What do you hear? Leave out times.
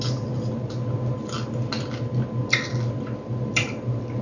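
Eating a boiled blue crab up close: scattered sharp cracks and clicks of shell being broken apart, with wet chewing sounds, over a steady low hum.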